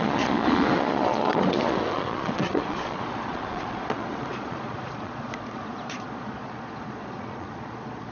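Driver's door of a 2010 Ford Mustang GT coupe being unlatched and opened: one loud sharp latch clack about one and a half seconds in, then two lighter knocks about a second later.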